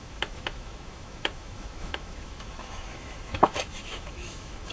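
Hands handling and folding a paper card on a tabletop: scattered light taps and clicks, a louder knock about three and a half seconds in, then a brief rustle of paper as the fold is creased.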